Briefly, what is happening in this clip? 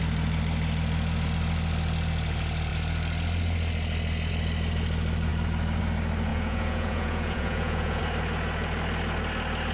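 Cummins diesel engine of a dual-rear-wheel pickup truck idling steadily.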